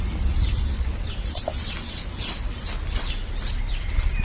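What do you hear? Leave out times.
Small birds chirping.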